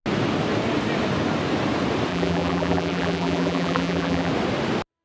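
Iguazu Falls: the steady, dense rush of a huge volume of falling water, which cuts off abruptly about four and a half seconds in.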